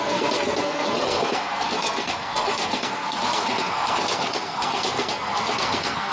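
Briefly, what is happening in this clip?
Indian Railways express coaches rushing past at speed, wheels clattering over the rail joints.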